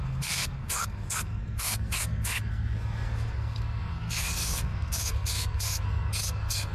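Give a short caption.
Hand trigger spray bottle of watered-down paint squirting in quick short hisses, spaced irregularly and sometimes in rapid runs.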